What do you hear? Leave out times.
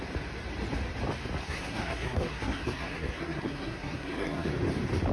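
Freight train of open hopper cars rolling past.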